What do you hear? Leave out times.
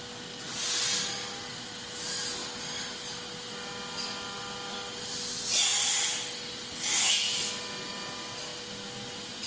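Deckel Maho DMU 50 five-axis CNC machining centre running a milling program.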